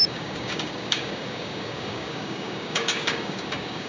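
Steady hiss of room noise with a few light clicks and taps from metal mounting hardware being handled: a couple about a second in and a quick cluster around three seconds in.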